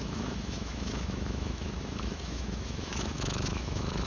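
Black kitten purring softly and steadily while being stroked under the chin. A brief rustling noise about three seconds in.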